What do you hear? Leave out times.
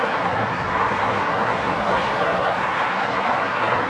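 Steady motorway traffic noise from heavy lorries and other vehicles passing at speed.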